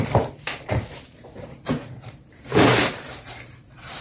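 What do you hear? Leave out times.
Unpacking an impulse sealer: cardboard flaps and box sides scraping and rubbing as the sealer is slid out, with plastic wrapping rustling, in quick irregular bursts.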